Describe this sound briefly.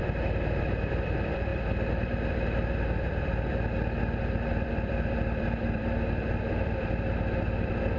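Suzuki Boulevard C90T cruiser's big V-twin engine running steadily at highway speed, with wind rush, heard from on the bike.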